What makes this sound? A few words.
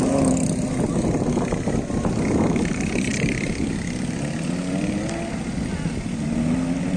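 drift car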